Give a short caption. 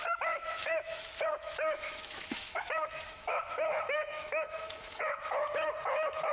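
Beagles baying on a scent line.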